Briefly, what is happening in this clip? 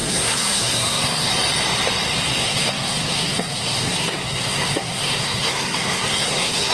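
Diesel engine of a Hitachi EX-series hydraulic excavator running steadily under load as it works its arm and bucket, with water pouring and splashing from the raised bucket.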